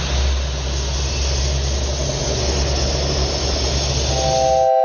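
Steady low drone and hiss of a C-130 Hercules cockpit in flight, the turboprop engines running. Near the end a brief steady chord of tones sounds over it, and then the drone cuts off.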